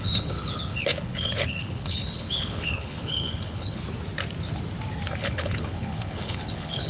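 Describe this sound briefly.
Birds chirping faintly in short repeated calls, with a few sharp clicks and light rustles as pieces of dry coconut husk are laid into a plastic plant pot.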